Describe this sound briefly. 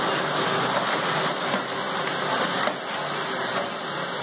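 Kiwa KH-45G CNC horizontal machining center running, with a steady loud hiss like air or coolant spray and a few short knocks scattered through.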